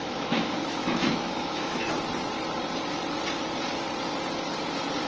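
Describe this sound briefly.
Steady mechanical hum with several held tones, like a fan or air-conditioning unit running.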